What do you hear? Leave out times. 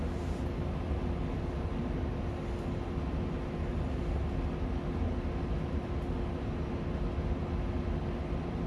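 Shinano Railway 115-series electric train standing at a platform, its onboard equipment humming steadily: a low rumble with a constant mid-pitched tone.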